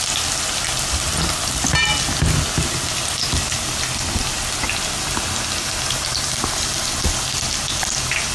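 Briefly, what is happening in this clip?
Gram-flour battered potato-and-onion pakoras deep-frying in hot oil in a pan: a steady crackling sizzle with small pops.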